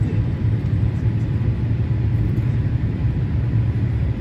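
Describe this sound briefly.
Steady low roar of a Boeing 787 cabin in flight: engine and airflow noise heard from a window seat.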